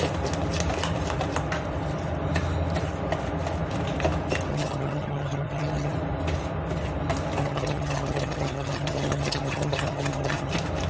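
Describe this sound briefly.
Wire whisk beating cake batter in a plastic bowl: quick, irregular clicking and tapping of the wires against the bowl, over a steady low hum.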